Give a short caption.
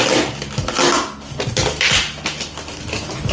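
Cardboard box being torn open by hand.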